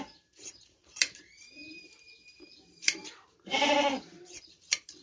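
Sheep bleating twice: a long bleat at the start and a shorter one about three and a half seconds in. Between the bleats come a few sharp clicks from hand shears snipping through the wool.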